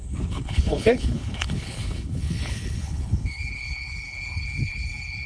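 Uneven low rumble of wind on the microphone outdoors. About two-thirds of the way through, a steady high-pitched tone sets in and holds for about two seconds.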